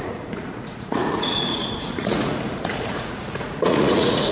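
Tennis ball being struck by rackets and bouncing on an indoor hard court during a rally: several sharp knocks, echoing in the large hall.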